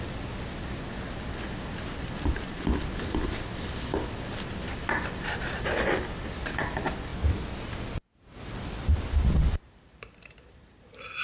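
A knife cutting through a soft, airy yogurt cake on a wooden board, with several sharp clicks as the blade meets the board. After a brief cut-out, a fork scrapes into a cake slice on a plate near the end.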